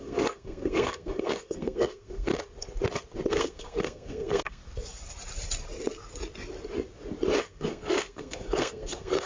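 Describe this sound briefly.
Close-miked chewing of mouthfuls of powdery ice coated in matcha powder: dense runs of sharp, crisp crunches, with brief pauses between mouthfuls.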